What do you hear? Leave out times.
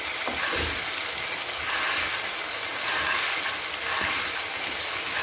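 Chicken and spice masala frying in oil in a pot, a steady sizzle with a few faint knocks.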